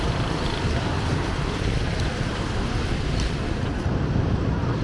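Wind buffeting the microphone: a steady low rumble over street noise.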